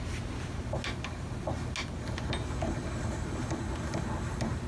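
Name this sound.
drill press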